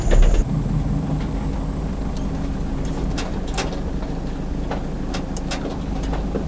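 Vehicle driving along a gravel track, a loud low tyre rumble that cuts off about half a second in. Then a quieter steady low hum with a few short, sharp ticks scattered through it.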